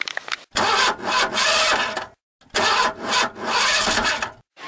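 A few light clicks, then two long rough rasping scrapes of about a second and a half each, separated by a brief silence.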